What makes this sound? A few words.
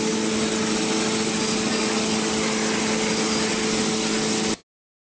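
smoke generator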